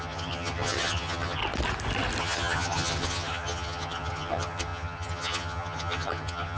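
Shallow creek water trickling and splashing, with a few sharper splashes or knocks in the first two seconds. A steady low rumble runs underneath.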